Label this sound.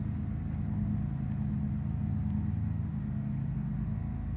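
car engine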